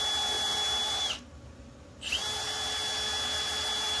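Cordless drill spinning a wire wheel brush against a fresh weld on a steel bracket: a steady high motor whine with a scraping hiss, cleaning off the weld. It spins down a little over a second in and spins up again about a second later.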